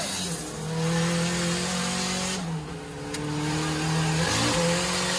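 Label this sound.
drift car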